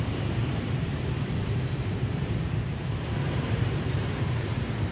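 Dense motorbike and scooter traffic: many small engines running together in a steady low rumble, with no single event standing out.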